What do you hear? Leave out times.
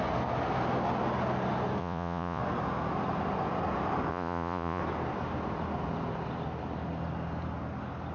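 Road traffic passing on a highway.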